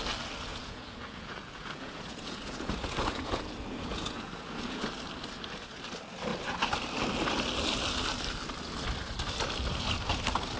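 Mountain bike rolling fast downhill on a wet, muddy dirt trail: tyre noise over mud and dirt, wind noise on the microphone, and frequent knocks and rattles from the bike over bumps.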